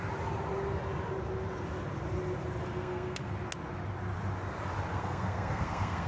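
Steady road traffic noise with a vehicle engine hum that grows louder in the second half. Two light clicks near the middle.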